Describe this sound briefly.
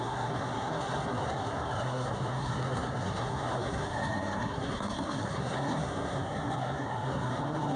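Volvo B7TL bus's 7.3-litre diesel engine running steadily with an even hum.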